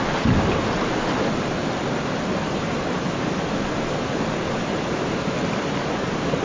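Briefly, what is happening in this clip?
Swift river water rushing and splashing around a small aluminum boat running a riffle, with wind buffeting the microphone.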